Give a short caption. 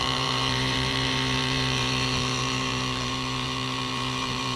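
KaCio Mini 0.5 cc two-cylinder model steam engine running steadily at speed on steam from a small brass boiler.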